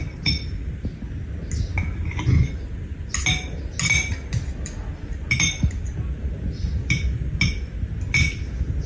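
Metal fork and spoon clinking and scraping against a plate while eating. Irregular sharp clinks come about once a second, the loudest about four seconds in.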